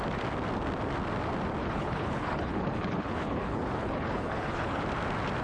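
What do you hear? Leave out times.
Steady wind rush and road noise from a vehicle travelling at highway speed, with wind buffeting the microphone.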